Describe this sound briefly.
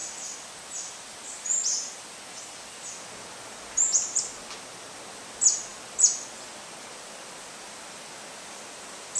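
Afternoon nature ambience: small birds give short, high, downward-sliding chirps again and again.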